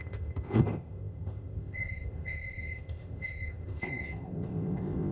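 Microwave oven beeping four times from its keypad, the second beep longer, then starting up about three and a half seconds in with a steady hum as it cooks brown rice.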